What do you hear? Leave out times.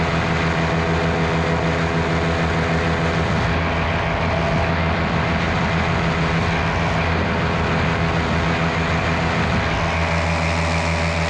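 Miniplane Top 80 single-cylinder two-stroke paramotor engine and propeller running at a steady throttle.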